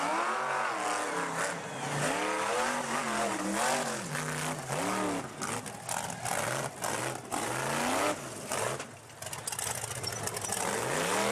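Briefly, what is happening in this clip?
Off-road race buggy's engine revved hard under load again and again.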